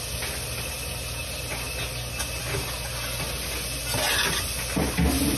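Greens sautéing in hot fat in a pan, with a sizzle that swells about three and a half seconds in. A metal spoon then stirs and knocks against the pan several times near the end.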